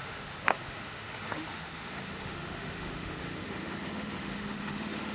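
Water running along a stone-lined irrigation channel, with wind rumble on the microphone and a steady low motor hum that grows a little louder about halfway through. One short sharp click about half a second in.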